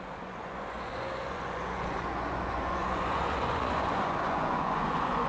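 A van and then a car driving past close by on a city street, their tyre and engine noise building steadily to a peak near the end.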